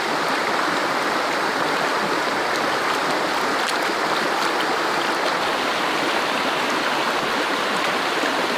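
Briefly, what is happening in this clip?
Shallow rocky stream running over a small cascade, a steady rush of water.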